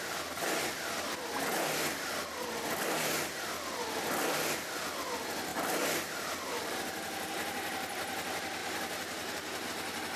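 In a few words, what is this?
motorcycle engine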